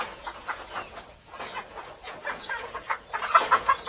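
Barnyard fowl calling: a steady run of short, soft clucks, louder near the end.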